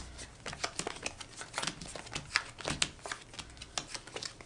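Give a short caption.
Mesozooic game cards being slid, picked up and set down on a cloth-covered table by several hands at once: a busy, uneven patter of light clicks and rustles.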